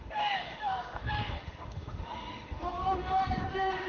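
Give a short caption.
Indistinct voices of several people talking outdoors, with a low rumble underneath.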